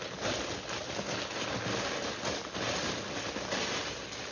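Clear plastic bag crinkling continuously with many small crackles as a hand rummages inside it among skeins of yarn.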